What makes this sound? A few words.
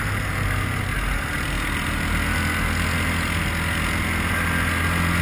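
ATV engine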